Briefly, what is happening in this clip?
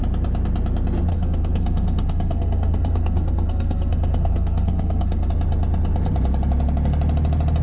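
Enclosed lifeboat's diesel engine running steadily with a fast, even knocking pulse, heard inside the closed hull.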